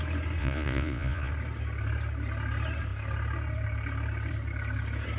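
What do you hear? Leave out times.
Steady low rumble with a faint hum over it, like a motor or engine running, with a few faint clicks.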